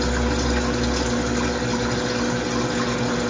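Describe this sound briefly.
Aquarium filter running: a steady trickle of water with a constant hum.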